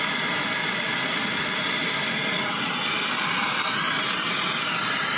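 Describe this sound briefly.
Gas brazing torch burning with a steady hiss while copper refrigerant pipe joints of an air-conditioner are brazed, its tone shifting slightly a few times.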